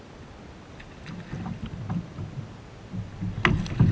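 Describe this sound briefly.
Sharp knocks and rattles of rod, reel and kayak hull as the angler sweeps the rod to set the hook.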